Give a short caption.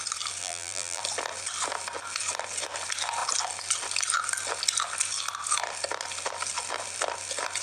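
Close-miked chewing of chocolate biscuits: continuous crisp crunching with wet mouth clicks.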